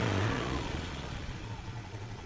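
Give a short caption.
Honda Beat FI scooter's single-cylinder engine running and being revved: several quick throttle blips.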